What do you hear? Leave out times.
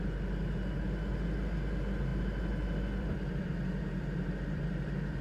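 LS tractor's diesel engine running steadily at about 1,000 rpm on a freshly changed air filter; the old one was badly clogged and the engine had been shutting down, and it now sounds better.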